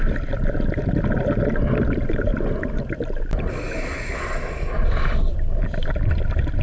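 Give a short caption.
Muffled underwater noise through a camera housing: a constant low rumble of water and handling.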